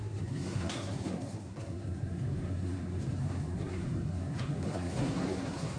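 Diesel engine of a Cat grapple machine running steadily, with a few knocks and scrapes as the grapple grips and shifts irrigation pipes on a trailer.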